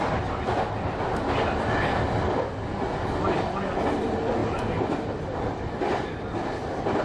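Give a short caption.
Meitetsu electric commuter train running along the line, heard from inside the car at the front: steady running noise with irregular clacking of the wheels over rail joints.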